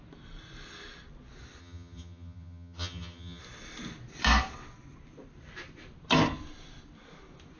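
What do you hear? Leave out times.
Power cord and plug being handled on a wooden workbench: a series of separate knocks and thuds.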